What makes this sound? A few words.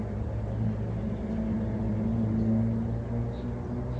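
motor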